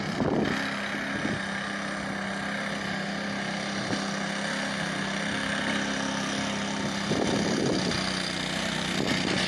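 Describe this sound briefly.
Engine of a Borus SCOUT-PRO XL amphibious all-terrain vehicle running as it drives through water, with splashing and churning from the hull and wheels.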